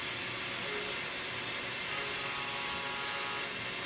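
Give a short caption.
Tormach CNC mill 3D-surfacing an aluminium part with a small ball end mill: a steady cutting and spindle sound under a constant hiss of compressed air blowing on the cut.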